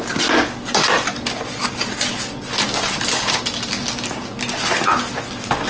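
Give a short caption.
Cardboard product box being opened by hand: irregular scrapes, taps and rustles as the lid slides off and the flaps are folded back.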